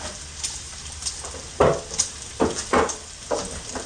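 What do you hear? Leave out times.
Bacon and onion sizzling as they fry in a pan.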